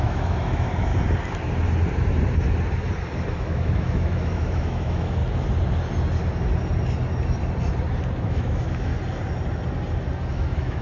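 Steady low rumble of outdoor background noise with a faint hum underneath, unchanging throughout.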